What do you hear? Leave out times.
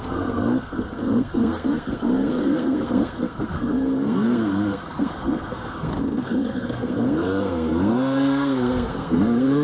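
Off-road motorcycle engine being worked hard.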